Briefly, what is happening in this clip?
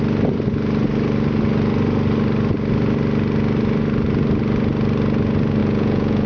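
Small river boat's engine running steadily under way, a continuous even drone.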